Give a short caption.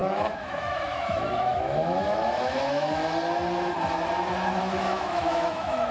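BMW Z3 drifting: its engine revs rise and fall again and again while the tyres squeal continuously.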